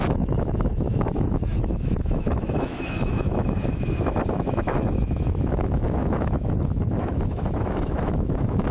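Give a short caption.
Fiat 850 Spyder's engine driven hard through an autocross course, heard from the open cockpit under heavy wind noise on the microphone.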